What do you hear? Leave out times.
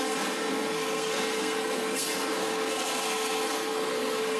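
Chang-I CI-VCB4-IVS veneer core builder line running.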